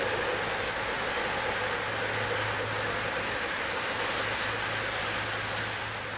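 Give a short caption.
O-scale three-rail model steam locomotive passing close, its steam chuff beating in a fast, even rhythm over the rumble of wheels on the track.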